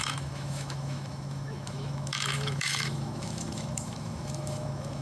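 Mancala stones clicking against each other and the wood as they are dropped into the pits of a wooden mancala board: one click at the start, then a quick run of clicks about halfway through, the last the loudest.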